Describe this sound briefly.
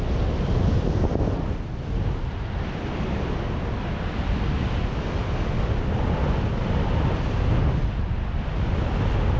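Wind buffeting the microphone.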